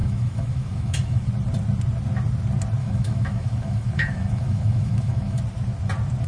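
Wood fire burning in a Gstove wood stove: irregular sharp crackles and pops, about a dozen, over a steady low rumble.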